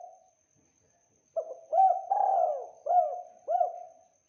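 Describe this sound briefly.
Spotted dove (tekukur) cooing. Each phrase is about five coos, the first rising and falling.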